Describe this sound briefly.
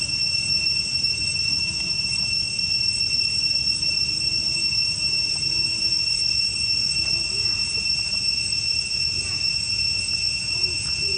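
Steady, shrill insect drone.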